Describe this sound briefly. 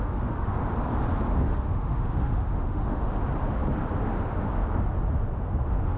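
A car driving in city traffic.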